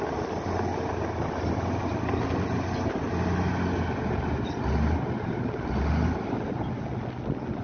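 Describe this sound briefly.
Diesel engines of a Komatsu D65-P crawler bulldozer and a 24-tonne dump truck running under load as the dozer blade pushes the stuck truck: a steady low drone that swells and eases.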